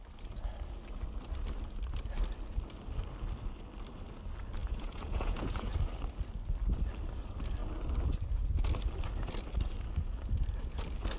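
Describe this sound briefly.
Mountain bike descending a dirt singletrack at speed: wind rumbling on the microphone, with frequent short rattles and clacks from the bike and its tyres over roots and rocks. The bike is a Kona Process full-suspension trail bike.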